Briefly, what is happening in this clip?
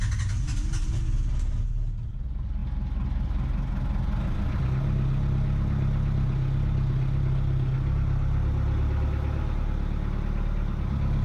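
Fishing pumpboat's inboard engine, just started.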